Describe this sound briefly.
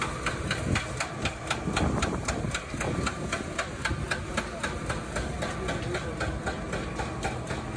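Heavy construction machinery.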